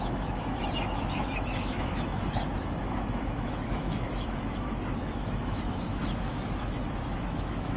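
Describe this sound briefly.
Two DC-class diesel-electric locomotives running with a steady drone as they slowly haul a loaded log train, with birds chirping throughout.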